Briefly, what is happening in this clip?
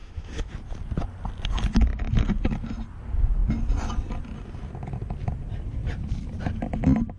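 Handling noise on a handheld camera's microphone: a steady low rumble with many scattered clicks, rubs and scrapes. Small dogs move about close by at a welded wire fence.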